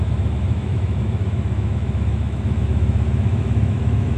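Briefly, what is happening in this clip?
State Railway of Thailand diesel-electric locomotive running, with a loud, steady, deep engine rumble.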